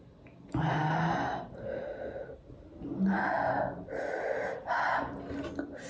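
A woman gasping and panting through an open mouth, about six short breathy exhalations in a row, reacting to the burn of very spicy food.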